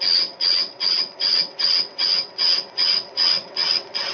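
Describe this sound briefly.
Single-point tool of a Wohlhaupter UPA 5 boring and facing head taking a facing cut on a slide's round surface.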